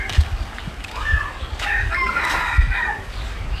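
A rooster crowing once, about two seconds in, lasting about a second, with scattered low thumps of footsteps on a dirt path.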